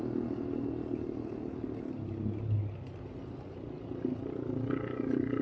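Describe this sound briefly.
A 4x4 vehicle's engine working along an offroad track.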